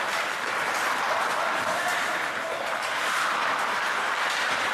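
Ice hockey play: skate blades scraping and carving the ice in a steady hiss, with a few sharp clicks of sticks and puck.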